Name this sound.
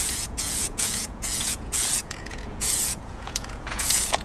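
spray paint can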